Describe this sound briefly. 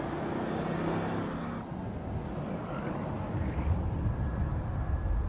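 Mercedes-AMG GT's twin-turbo V8 running as the car drives along.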